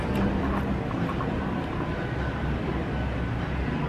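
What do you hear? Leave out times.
Steady low rumble of outdoor background noise, with no clear single event.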